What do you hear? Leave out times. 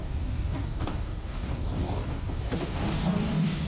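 Wind buffeting a GoPro's microphone on a foiling A-Class catamaran sailing at speed, a steady low rumble, with water hissing past the hulls and rising now and then in brief louder stretches.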